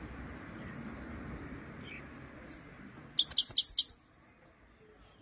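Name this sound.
goldfinch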